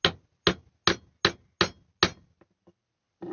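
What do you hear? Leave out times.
Hammer tapping on a wooden block laid over a cigar box guitar fretboard, driving the frets down into their slots.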